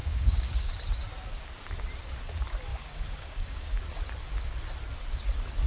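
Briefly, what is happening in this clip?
Wind rumbling on the microphone.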